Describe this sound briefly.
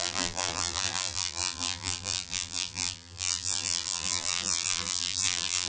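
A paintbrush scrubbing chalk-style paint across a painted wooden bookshelf panel in fast, short back-and-forth strokes, a faint, dry, scratchy brushing.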